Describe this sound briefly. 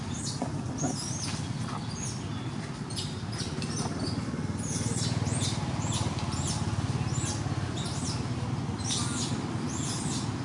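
Baby macaque squealing.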